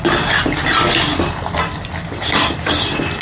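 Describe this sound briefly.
A ladle stirring and scraping thick chicken curry in a stainless steel pressure cooker pot, clinking against the pot's sides and bottom.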